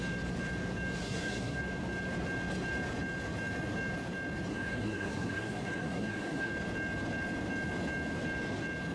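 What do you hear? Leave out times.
Ore hopper cars of an iron-ore train rolling past in a steady rumble, most of them running empty. A steady high-pitched tone sounds over the rolling noise.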